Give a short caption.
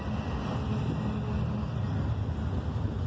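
Double-stack intermodal container cars rolling past, a steady rumble of steel wheels on the rails.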